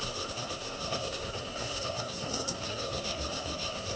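Paper towel wrapped around a finger rubbing chalk pastel into drawing paper to blend the colours: a faint, soft scrubbing in repeated strokes, a little clearer in the second half.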